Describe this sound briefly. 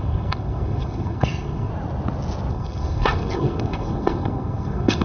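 Tennis balls hit off racket strings and bouncing on a hard court, heard as sharp separate pops.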